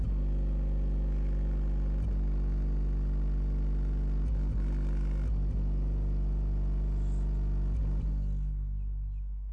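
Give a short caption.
Four 18-inch subwoofers driven by a Crescendo 6K amplifier play a 49 Hz bass tone. It comes first in short, stuttering pulses.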